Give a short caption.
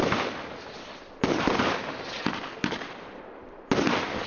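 Aerial fireworks bursting overhead.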